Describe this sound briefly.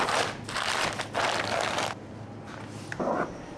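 Bakery work noise.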